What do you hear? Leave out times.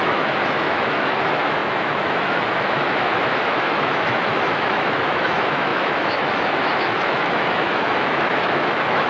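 Niagara Falls pouring: a steady, even rush of falling water that never changes in level.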